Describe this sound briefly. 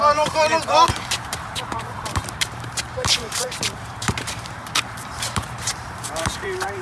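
Basketball dribbled on a concrete court: a long run of sharp, irregular bounces, with shoe scuffs and footsteps.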